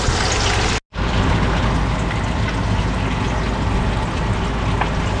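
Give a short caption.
Oil sizzling steadily as whole red snapper shallow-fries in a skillet.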